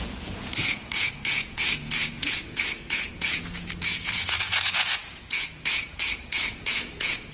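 Rhythmic back-and-forth scrubbing strokes on the threads of a motorcycle gas tank's petcock opening, about three a second, with a quicker run of strokes about halfway through.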